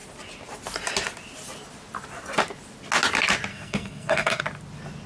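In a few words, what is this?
ink pad case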